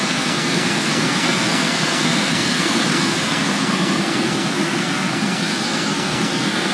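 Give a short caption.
Steady rushing airflow noise inside the cockpit of a Puchacz SZD-50-3 two-seat glider under aerotow, even and unbroken throughout.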